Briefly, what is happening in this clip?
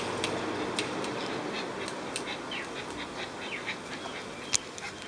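A German spitz puppy moving about right next to the microphone.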